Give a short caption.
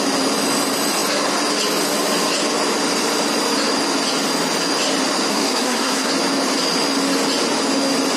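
Automatic surface grinder running: a steady motor hum and high whine from the spindle, with the abrasive wheel grinding a metal block flooded with coolant.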